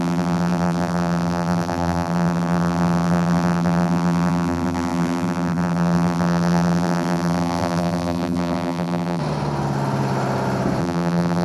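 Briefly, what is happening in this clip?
Michigan 175-A wheel loader's diesel engine running hard, its pitch sagging and climbing back several times as the machine digs into the pile and lifts its bucket under load.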